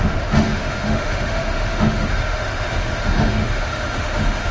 Railway wagon WC (toilet) interior